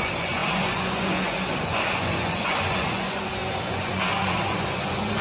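Steady workshop machinery noise: a low electrical hum under a hiss that swells and fades every second or so.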